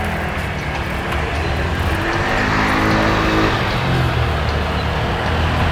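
A motor vehicle running close by, getting louder over the first three seconds and then staying steady.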